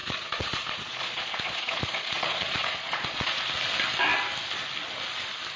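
Chopped onion frying in hot oil in a black clay pot (manchatti), sizzling steadily as a wooden spatula stirs it, with scattered sharp clicks and pops.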